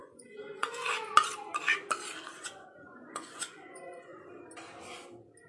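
Steel spoon scraping and clinking against a stainless-steel bowl while scooping out soft ghee, with a quick cluster of sharp clinks about a second in, two more in the middle and one near the end.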